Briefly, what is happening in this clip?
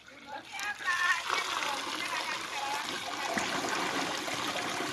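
Liquid traditional sorghum beer being poured from a plastic bucket into a hessian straining sack and trickling through into a metal pot.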